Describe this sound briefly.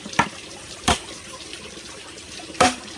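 Machete chopping at a bamboo pole, cutting a point onto a stake.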